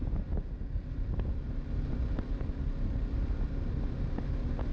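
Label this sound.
vehicle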